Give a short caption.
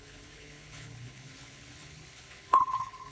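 Chicken pieces sizzling as they sear in an enamelled Dutch oven, turned with wooden tongs.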